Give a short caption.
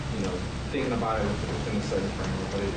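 A person speaking at a low level in a room, the words not made out, with a few light clicks.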